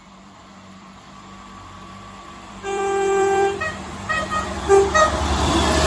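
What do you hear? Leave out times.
Passenger diesel multiple unit sounding its horn as it approaches.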